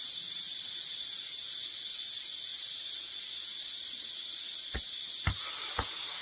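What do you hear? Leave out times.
A steady, high insect chorus runs throughout.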